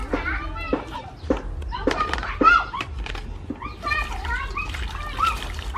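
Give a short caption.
Hands swishing and splashing water lily stems and herbs in a steel bowl of water, with short sharp splashes and knocks. Voices talk throughout in the background.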